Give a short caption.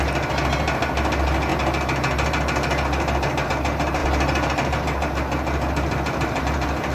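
Small electric wool-spinning machines running together, a steady motor hum with a fast, even rattle.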